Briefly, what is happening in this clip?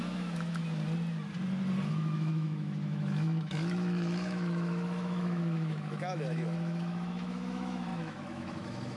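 1998 Suzuki Vitara's 1.6-litre four-cylinder engine working under load as it crawls up a muddy rut, its note rising and falling with the throttle.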